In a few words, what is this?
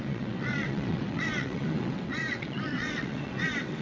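crow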